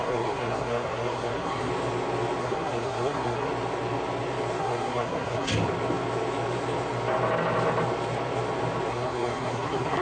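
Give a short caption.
A steady mechanical hum of room machinery runs throughout.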